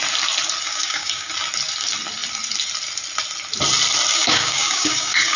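Chopped ginger-garlic and cumin sizzling in hot oil in a kadhai. About three and a half seconds in, chopped onions are dropped into the oil, and the sizzle jumps louder, with a few sharp clicks just after.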